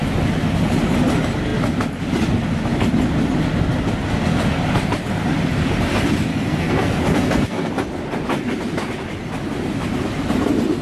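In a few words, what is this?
train horn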